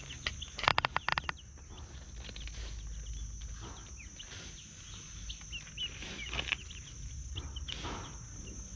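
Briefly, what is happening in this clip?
Young poultry chicks peeping, many short high cheeps scattered throughout, over a steady high whine.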